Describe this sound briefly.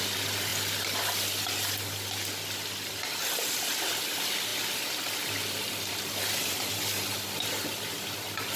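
Chicken and vegetables sizzling in a hot wok as they are stir-fried, with a spatula scraping and stirring through them.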